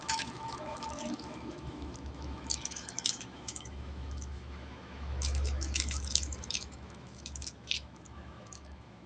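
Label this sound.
plastic wrapper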